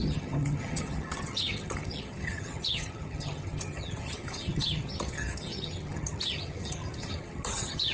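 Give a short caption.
Small birds chirping over and over in short, falling high chirps. Beneath them a metal spoon stirs and scrapes a wet chicken cutlet mixture in a ceramic bowl, with a few sharp clinks of spoon on bowl.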